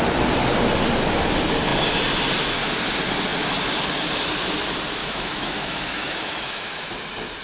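Locomotive-hauled passenger coaches rolling past close by: a loud rumble and rattle of wheels on rail that is loudest a second or so in, then fades as the last coach moves away.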